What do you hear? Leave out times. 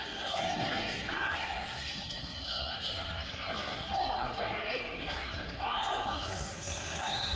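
Basketball game on a hardwood gym floor: the ball dribbled and bouncing in short repeated thuds, mixed with voices of players and spectators calling out, all echoing in a large gymnasium.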